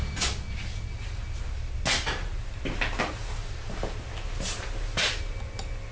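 About half a dozen sharp knocks and clatters at irregular intervals, the loudest about two seconds in and again just past five seconds, over a steady low rumble.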